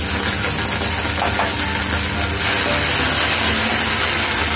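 Kakrol stuffing sizzling in mustard oil in a non-stick frying pan as poppy-seed and mustard paste is stirred in with a spatula. The sizzle grows louder a little past halfway, and there are a couple of light spatula knocks in the first two seconds.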